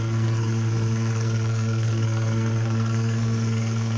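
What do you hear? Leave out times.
Small engine of a portable rice thresher running steadily at constant speed, its pitch sagging slightly a couple of times.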